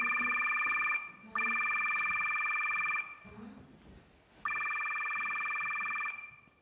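Telephone ringing with a fast-trilling bell ring, heard in three bursts of about a second and a half each. The last ring stops near the end.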